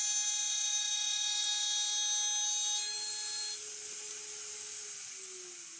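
CNC router's AMB/Kress FME1050 spindle and machine whine running steadily, then switched off: the high whine cuts out about three and a half seconds in and the spindle motor winds down with a falling pitch.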